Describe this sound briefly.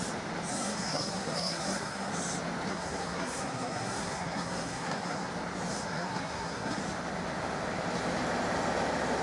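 A train running through the station with a steady rumble.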